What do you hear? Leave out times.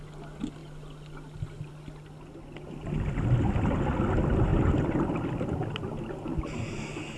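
Scuba regulator breathing heard underwater.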